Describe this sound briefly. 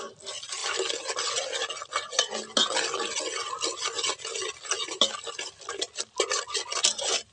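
Metal ladle stirring and scraping around a metal pot of caramelizing palm sugar, with frequent clinks against the pot and a few brief pauses.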